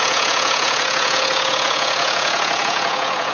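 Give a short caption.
6.7 Cummins straight-six turbodiesel idling steadily, its BorgWarner S369SXE turbo fitted with a T51R-modified compressor cover that is meant to make it whistle.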